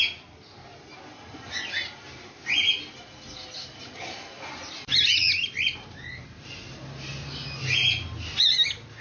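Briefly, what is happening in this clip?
Zebra finches chirping at a nest of young nestlings.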